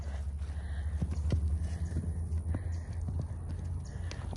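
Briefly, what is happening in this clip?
Hoofbeats of a Clydesdale foal running on sandy, grassy ground: a few scattered thuds.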